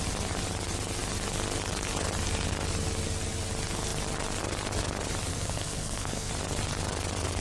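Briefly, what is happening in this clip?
Steady crackling hiss with many small pops and a faint low hum: the surface noise of an old silent-film transfer that has no soundtrack.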